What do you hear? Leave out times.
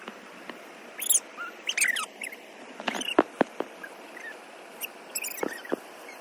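Leaves and branches of a chutra (barberry) bush rustling, with irregular sharp snaps and cracks of twigs, as hands push through it picking berries.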